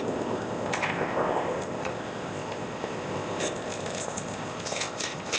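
Cardboard shipping box being pulled open by hand: cardboard and packing paper rustling and crinkling, with scattered short crackles and scrapes.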